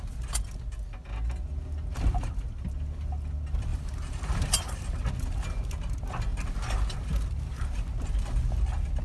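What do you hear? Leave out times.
Jeep driving slowly over a rocky dirt trail, heard from inside the cabin: a steady low rumble from the engine and tyres, with scattered clicks and knocks as it rolls over the rocks.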